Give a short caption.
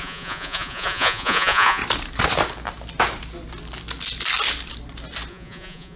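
Foil wrappers of Totally Certified basketball card packs and the box's plastic wrap crinkling and tearing in irregular rustles as the box is opened and its packs handled and torn open.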